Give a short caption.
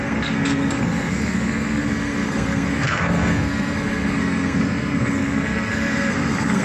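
Cat 320D excavator's six-cylinder diesel engine running steadily under digging load, with the hydraulics working. The steel bucket scrapes through rocky soil and clanks sharply against stones several times.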